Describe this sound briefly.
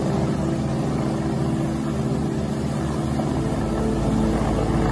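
Helicopter hovering close overhead, its rotor beating fast and steadily over a loud rushing engine noise.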